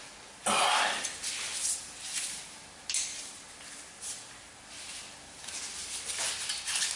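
Hand tools straining at the seized 6 mm timing-belt tensioner bolt on a Ducati Monster 696, which will not break loose. There is a loud breath of effort about half a second in, then scattered scrapes and a few sharp clicks of the hex key against the bolt.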